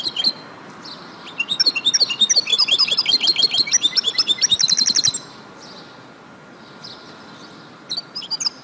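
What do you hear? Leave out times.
Female European goldfinch twittering.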